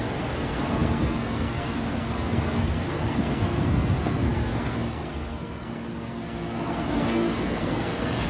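Steady low rumble of outdoor market and street noise with a steady hum through it, dipping a little about six seconds in.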